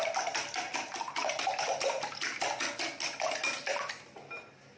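Wire balloon whisk beating eggs and milk in a glass bowl: quick rhythmic clicking and sloshing of the wires against the glass, several strokes a second, stopping about four seconds in.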